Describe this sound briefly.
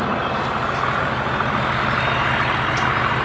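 Class 37 diesel locomotive's English Electric V12 engine running out of sight: a steady low engine note with a high turbocharger whistle.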